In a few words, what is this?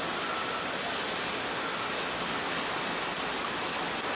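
outdoor ambience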